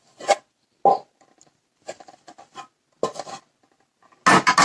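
Wooden spoon scraping and knocking inside a pot as thick cooked polenta is scraped out into a glass baking dish: a few soft knocks, faint small clicks, then a louder quick run of scrapes and knocks near the end.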